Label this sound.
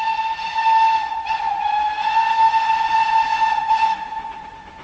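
steam locomotive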